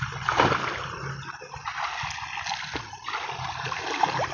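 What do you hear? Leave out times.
Shallow muddy water sloshing and splashing as people wade barefoot through it, with scattered splashes over a low steady hum.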